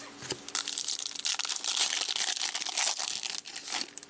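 Foil trading-card pack wrapper crinkling and tearing: a dense crackle of small clicks lasting about three seconds.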